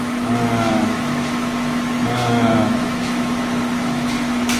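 Reverse osmosis water machine running with a steady hum and hiss while it flushes; the operator takes the flush as the sign of high TDS readings, meaning the water is still dirty.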